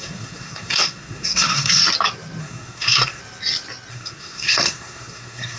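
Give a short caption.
Painting tools being handled: a few sharp clicks and taps.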